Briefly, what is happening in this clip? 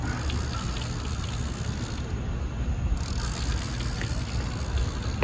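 Spinning reel being cranked to bring in a hooked fish on a surf rod, heard as faint mechanical noise with a few faint clicks over a steady background hiss.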